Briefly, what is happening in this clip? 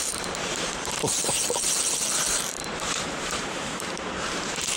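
Steady rush of creek water with a high buzzing note over it, heard while a freshly hooked steelhead is being played.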